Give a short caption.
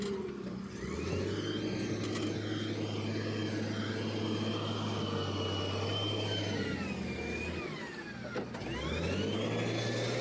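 Diesel engine of a heavy earthmoving machine working. Sharp knocks and clanks come in the first part.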